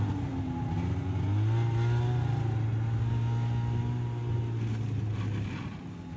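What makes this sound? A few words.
snowmobile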